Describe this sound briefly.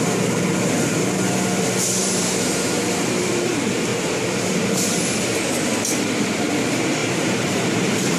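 Automatic car wash tunnel running: a steady wash of spinning cloth brushes, spraying water and machinery hum, with a few short hissing spray bursts.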